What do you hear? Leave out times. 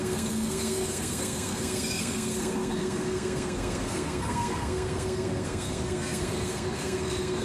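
Freight train of covered hopper cars rolling slowly through a curve, steel wheels rumbling on the rails and squealing in steady high-pitched whines against the rail.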